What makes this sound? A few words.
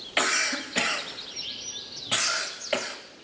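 typewriter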